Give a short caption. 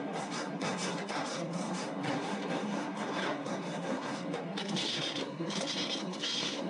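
Stick welding arc from a Prime Weld TIG 225X on AC with 6013 rod.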